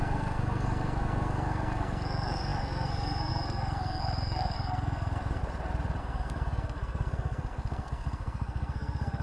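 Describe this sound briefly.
Small step-through motorcycle engine running at low road speed.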